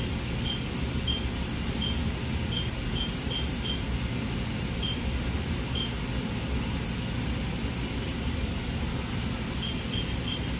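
Haas VF-3SS vertical machining center with its spindle turning at 1,000 RPM, giving a steady hum and hiss. Over it come short high beeps from the control's keypad as keys are pressed, about a dozen at irregular intervals, most in the first half and three in quick succession near the end.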